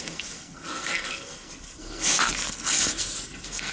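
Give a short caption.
Crunching and scraping on the ice and rustling of winter clothing as an angler handles a bent spinning rod over an ice hole.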